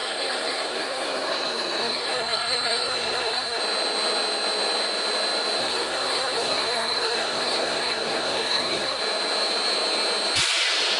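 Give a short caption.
Extrusion blow moulding machine running while it extrudes plastic parisons: a steady mechanical whine with a continuous high tone.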